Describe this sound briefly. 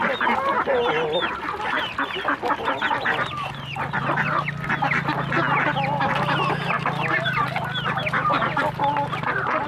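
A crowded flock of domestic ducks feeding at a trough: continuous quacking mixed with rapid clicking of bills in the feed.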